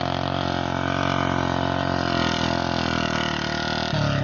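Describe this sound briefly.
Royal Enfield Classic 350's single-cylinder engine running under throttle as the bike is worked through thick mud.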